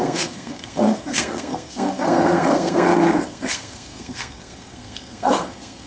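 Young Samoyed puppies, 26 days old, play-growling as they wrestle, in two bouts over the first three and a half seconds, with a few sharp clicks; then it goes quieter.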